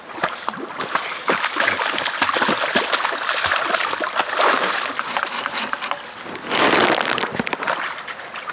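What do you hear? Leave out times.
Dogs wading and paddling in shallow water at the bank, the water sloshing and splashing.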